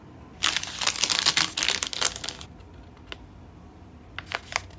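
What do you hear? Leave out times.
Crinkling of wrapping being handled, in three spells.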